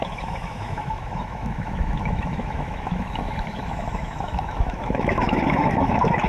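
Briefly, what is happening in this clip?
Scuba diver breathing through a regulator, heard underwater.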